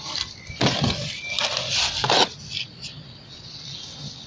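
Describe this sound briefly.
Radishes being pulled by hand from dry, crumbly garden soil: leaves rustling and roots tearing free with soil crunching.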